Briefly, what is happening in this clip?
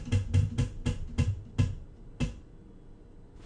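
Tabletop prize wheel spinning, its pointer clicking rapidly against the pegs.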